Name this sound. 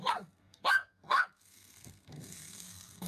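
dog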